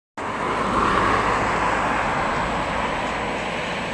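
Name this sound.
vehicle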